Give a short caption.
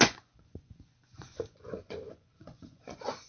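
Plastic DVD cases being handled and opened: scattered sharp clicks and clacks of the cases.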